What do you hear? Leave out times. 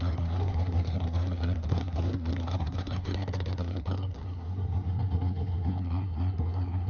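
Drag-race Chevrolet Cavalier's engine running loud and steady at idle, with a deep low rumble.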